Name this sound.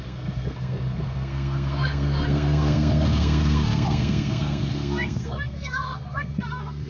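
car engine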